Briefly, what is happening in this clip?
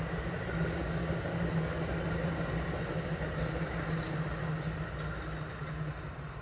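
A Metra commuter train of bilevel gallery cars passing, with a steady low diesel hum and wheel rumble.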